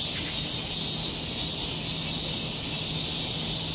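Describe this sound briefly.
A chorus of cicadas singing loudly in a tree.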